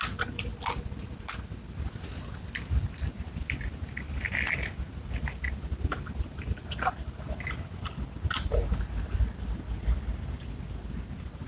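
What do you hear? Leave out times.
Irregular small clicks, taps and light plastic clatter as a First Gear scale-model rear-loader garbage truck and its toy trash carts are worked by hand: carts being set against and tipped at the rear hopper.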